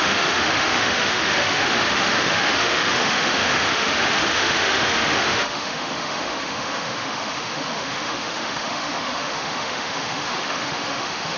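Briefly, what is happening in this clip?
Small forest stream cascading over rocks, a steady rushing of water.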